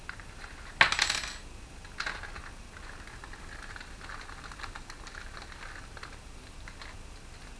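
Clear plastic parts bag crinkling as it is handled, with one sharp crackle about a second in and softer crinkles after.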